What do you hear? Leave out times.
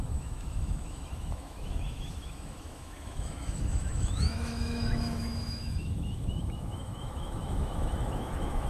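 Wind buffeting the microphone as a low, uneven rumble, with birds chirping repeatedly in the background.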